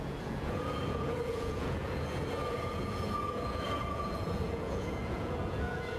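Subway train running on the rails, with a steady rumble and a high wheel squeal that starts about a second in and fades after four seconds.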